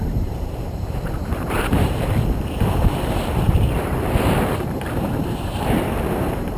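Wind rushing over an action camera's microphone during a tandem paraglider flight, a rough low buffeting that swells in gusts.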